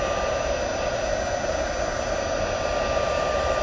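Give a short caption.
Stampin' Up! heat tool (craft heat gun) running steadily, a rushing blow with a steady whine, drying the damp ink and water on watercolor paper.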